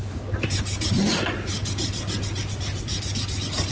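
Felt-tip marker rubbing on paper in quick, rhythmic back-and-forth colouring strokes, faint.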